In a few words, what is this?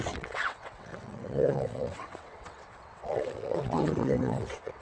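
dog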